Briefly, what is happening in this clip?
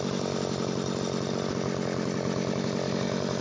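Echo 701s VL two-stroke chainsaw engine running steadily.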